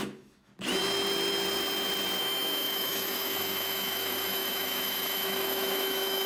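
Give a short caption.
Milwaukee M18 Fuel cordless drill run wide open with a quarter-inch Lenox bit, boring through porcelain wall tile.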